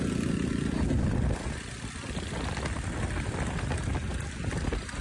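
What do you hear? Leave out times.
Wind buffeting the microphone with a low road rumble, recorded while moving fast on an open road.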